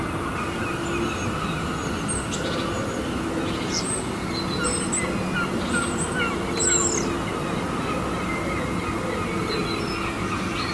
Scarborough, UK - Summer, St Mary's Church, Scarborough, UK
Binaural field recording at St Mary's Church, Scarborough, UK. Slight wind noise. Birds, seagulls, church bells